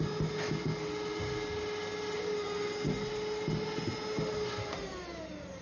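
Electric hand mixer running steadily, its beaters whisking eggs in a glass bowl with occasional clicks against the glass. About five seconds in it is switched off and the motor's whine falls in pitch as it winds down.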